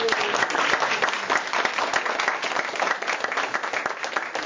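Audience applauding, starting all at once and thinning out near the end.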